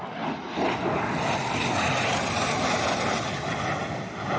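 Fighter jet flying a low pass, its engine noise swelling over the first second, holding loud, then easing slightly near the end.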